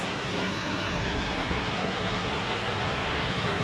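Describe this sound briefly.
Creek water rushing steadily over rock cascades at the head of a waterfall.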